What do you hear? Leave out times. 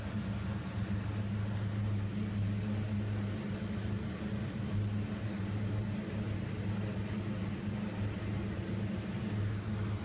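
Rotec R3600 nine-cylinder radial aircraft engine running at a steady speed on a test stand, a loud, even drone that doesn't change.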